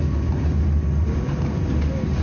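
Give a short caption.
BKM-60102 tram running along the line, heard from inside the car: a steady low rumble of wheels on rail and running gear, with a faint whine that rises and falls a few times.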